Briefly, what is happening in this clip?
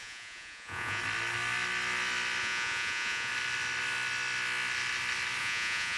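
Large electric drill boring holes into concrete stairs.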